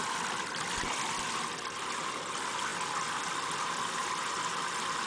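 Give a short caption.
Kitchen faucet spraying water steadily onto a parrot and into a stainless steel sink, an even hiss that holds level throughout.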